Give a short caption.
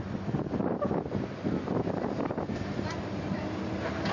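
Jeep Wrangler TJ engine running at a low crawl as the Jeep noses down a sandstone ledge, with scattered knocks and crunches of the tyres and body on the rock.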